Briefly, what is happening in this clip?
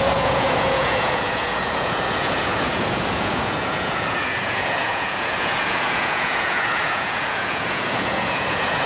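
Electric-hauled freight train passing close.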